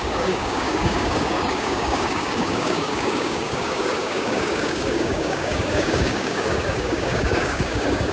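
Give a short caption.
Fast-flowing floodwater rushing along a flooded street: a steady rushing noise.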